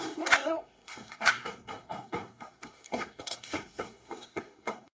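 Kitchen knife chopping small eggplants into cubes on a plastic cutting board: a quick run of sharp cuts against the board, about three a second, stopping near the end.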